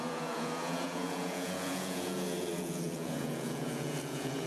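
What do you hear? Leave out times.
Several speedway bikes' 500 cc single-cylinder methanol engines racing flat out together, their overlapping notes rising and falling as the riders go through the bend.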